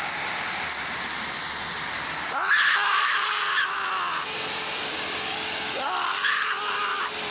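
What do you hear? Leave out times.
Massey Ferguson 385 and 375 tractors' diesel engines running steadily at high revs under heavy load, pulling against each other in a tug-of-war.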